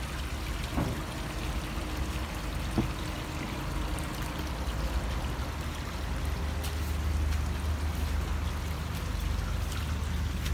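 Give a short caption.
Pond water from the return pipe pouring and splashing into a DIY koi pond filter bin lined with filter floss.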